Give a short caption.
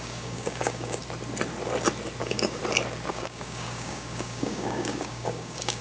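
Close-miked chewing of a mouthful of natto rice, with many small irregular mouth clicks and crunches.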